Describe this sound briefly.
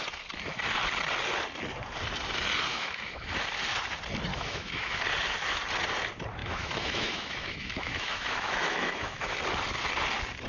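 Skis scraping and hissing over hard-packed snow while skiing downhill, with wind rushing over the action camera's microphone.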